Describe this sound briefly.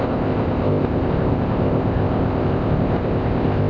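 2004 Mini Cooper S, with its supercharged 1.6-litre four-cylinder, driven at speed: a steady rush of engine, tyre and wind noise, with wind buffeting the microphone.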